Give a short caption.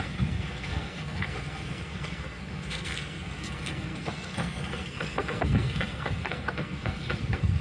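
Kobelco hydraulic excavator's diesel engine running, a steady low rumble, with scattered sharp clanks and knocks.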